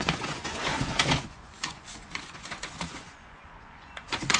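Hardcover books and cardboard knocking and scraping as they are pulled and shifted in a box: a quick run of sharp clicks and thumps for the first two seconds, quieter in the middle, and a few more knocks near the end.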